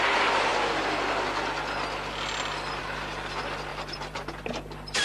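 Loaded logging truck's engine running as it pulls in and slows, the engine noise fading away to a low steady idle. A short, sharp burst of noise comes near the end.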